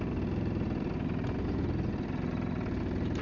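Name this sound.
tractor engine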